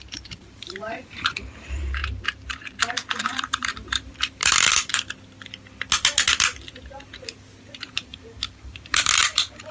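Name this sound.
spinning top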